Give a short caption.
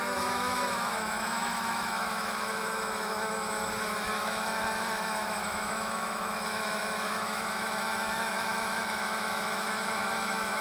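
DJI Phantom quadcopter's motors and propellers buzzing close to the microphone, a steady multi-toned hum whose pitch wavers as the drone adjusts its height and position.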